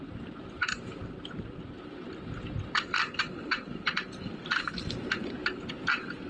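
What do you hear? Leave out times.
Folding bike rattling over a paved path: many sharp, irregular metallic clicks and ticks over a steady rolling rumble.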